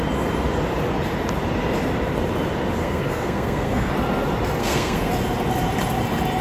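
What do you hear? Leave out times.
An R160 New York City subway train approaches through the tunnel and pulls into the station.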